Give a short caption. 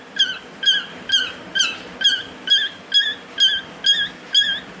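Newborn Shih Tzu puppy crying.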